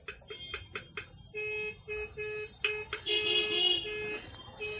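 A vehicle horn honking in a quick series of short beeps and a few longer blasts.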